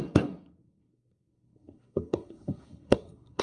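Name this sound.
hammer tapping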